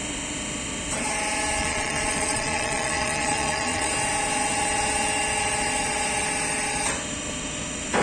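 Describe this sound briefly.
ATS ELGI truck tyre changer running under the operator's controls: a steady motor whine while the clamping chuck arm tilts down.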